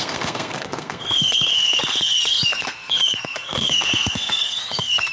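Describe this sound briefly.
Aerial fireworks display bursting and crackling: a dense, continuous run of pops and crackles over a steady rushing hiss.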